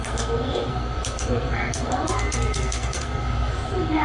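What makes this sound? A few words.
button clicks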